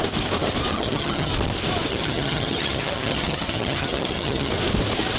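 Wooden roller coaster train running at speed, heard from a rider's seat: steady wind rush over the microphone mixed with the rattle of the train on the wooden track. A brief high squeal sounds for about a second near the middle.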